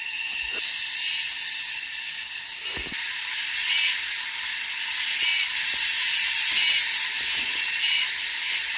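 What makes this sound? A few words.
insects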